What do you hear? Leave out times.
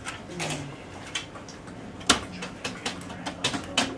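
Classroom room tone with scattered small clicks and taps.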